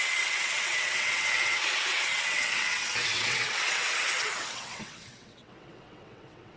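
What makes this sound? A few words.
angle grinder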